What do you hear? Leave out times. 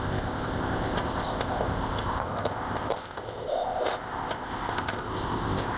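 A fire engine's engine running, with the broad scraping rustle of fire hose being pulled off the truck and dragged over asphalt and concrete.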